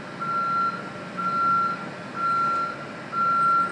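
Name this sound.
back-up alarm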